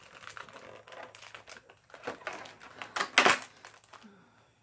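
Clear plastic packaging crinkling and crackling as it is handled, a string of sharp clicks with one loud crackle about three and a half seconds in.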